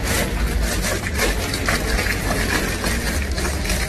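Plastic packaging bag crinkling as it is handled and opened, a run of faint, irregular crackles.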